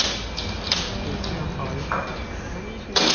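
Scratchy rustling bursts of a metal ear pick working inside an ear canal, loudest at the start and again near the end, with faint voices underneath.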